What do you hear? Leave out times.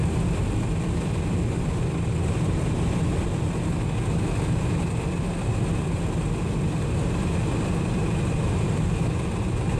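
Inside the cab of a 1979 Dodge D300 pickup with a 360 four-barrel V8, cruising near 70 mph: a steady low engine drone mixed with tyre and wind noise, with a faint thin whine above it.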